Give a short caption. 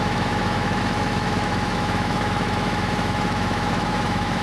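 Kubota L3400 compact tractor's engine idling steadily, with a constant whine above the running note.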